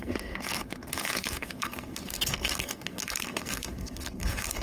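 Foil Pokémon booster-pack wrapper crinkling in irregular bursts of crackles as it is handled.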